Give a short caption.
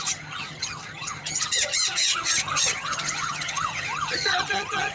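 A siren yelping.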